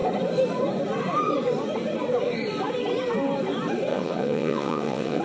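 Many voices chattering at once in a steady babble, with no single voice standing out.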